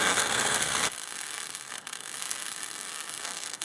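Electric arc welding on a steel beam-to-upright joint: a steady crackling hiss from the arc, louder for about the first second and then lower and even.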